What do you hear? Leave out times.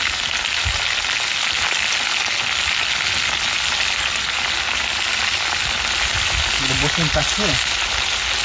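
Food frying in hot oil in a pan, a steady sizzle that runs without a break.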